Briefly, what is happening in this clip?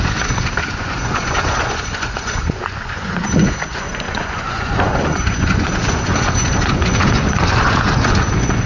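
Mountain bike descending a rough, rutted dirt trail: the tyres rumble over the ground and the bike rattles and clatters with many quick knocks as it runs over rocks and bumps.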